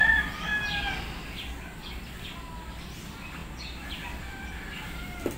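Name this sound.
animal call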